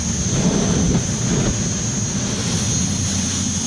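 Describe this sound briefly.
Jet engine running on a test stand with a steady high turbine whine over its exhaust noise.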